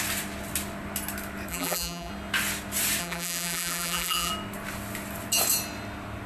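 Scattered light metallic clinks and taps of kitchen utensils on a stainless-steel cooking pot, one a little past the middle ringing briefly.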